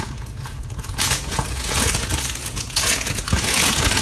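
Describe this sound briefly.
Plastic shrink-wrap on a Blu-ray case being cut and pulled off: crinkling and tearing.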